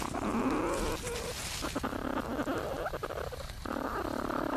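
Platypus scuffling and rustling through nest material inside its nesting burrow, heard through a small microphone in the burrow, with scattered clicks and a few low sliding sounds among the rustling.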